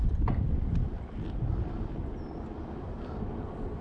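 Low rumble of wind on the microphone and of the ENGWE L20's 20×4-inch knobby fat tyres rolling on asphalt as the e-bike pulls away under pedal power, with a couple of light clicks in the first half-second. The motor, at pedal-assist level 1, is barely heard.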